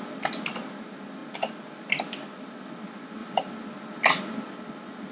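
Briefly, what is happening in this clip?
Keystrokes on a computer keyboard typing out a command-line path: faint, irregular single key clicks.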